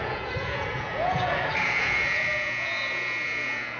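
Gym scoreboard buzzer sounding one steady tone for about two seconds, starting a little under halfway in, signalling a stop in play. Before it, a basketball is dribbled on the hardwood court, with players' voices in the echoing gym.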